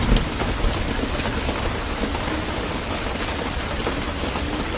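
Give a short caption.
Steady hiss of rain with scattered drop ticks.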